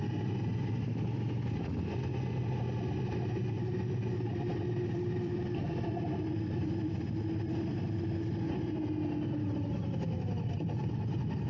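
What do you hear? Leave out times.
Indian Scout Bobber's V-twin engine running steadily while riding at road speed.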